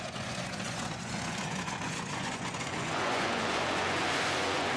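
Drag-racing dragster engine running at high revs through a burnout, with the rear tyres spinning in smoke. It is a loud, harsh, dense noise that grows louder about two and a half seconds in.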